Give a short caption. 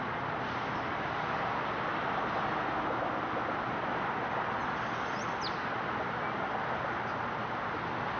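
Steady outdoor hum of distant city traffic.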